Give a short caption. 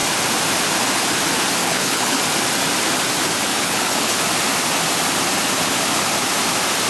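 A forest stream cascading over rocks: a steady, even rush of white water.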